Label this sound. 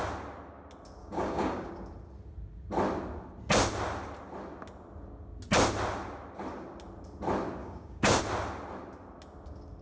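pistol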